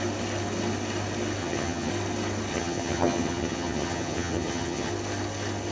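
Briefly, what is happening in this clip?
Miele W487 front-loading washing machine running in its final spin stage with a single pair of jeans: a steady low motor hum with water running through. Four or five short sharp clicks are scattered through it.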